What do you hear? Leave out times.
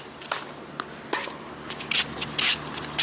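Tennis rally on a hard court: sharp pops of the ball coming off racket strings and bouncing on the court, with shoes scuffing and ticking on the surface between shots.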